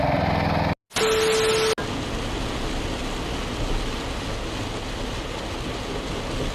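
A two-wheel tractor's engine runs with a rapid, even chugging for about a second, then cuts off abruptly. After a short steady tone, a steady rushing noise of tyres and spray on a rain-soaked motorway follows, heard from inside a car.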